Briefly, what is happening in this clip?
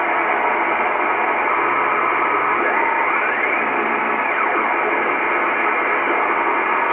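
Icom IC-R8500 receiver in lower-sideband mode giving out steady shortwave static as it is tuned slowly around 24.78 MHz. The hiss sounds narrow and muffled, and a few faint whistling tones slide in pitch as the dial turns.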